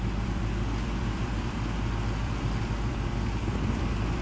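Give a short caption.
White 160 tractor running under load, driving a New Holland FP230 pull-type forage harvester that is chopping standing corn and blowing silage into a Gehl forage wagon: a steady, loud mix of engine hum and cutterhead and blower noise.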